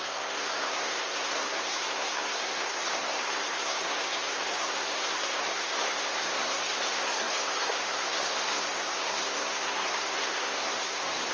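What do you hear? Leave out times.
Heavy rain falling steadily: an even hiss with faint scattered drop ticks.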